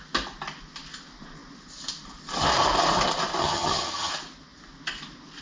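A bag of light brown sugar crinkling and rustling as a hand digs into it, loudest from about two and a half to four and a half seconds in. Before that, a few light taps and rustles of brown sugar being sprinkled and patted onto a pork butt.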